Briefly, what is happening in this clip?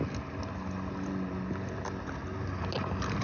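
Handling noise from a handheld camera being carried and jostled: scattered sharp knocks and rubbing.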